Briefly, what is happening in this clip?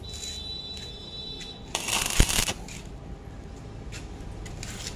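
Stick welding arc crackling in short bursts on thin square steel tubing.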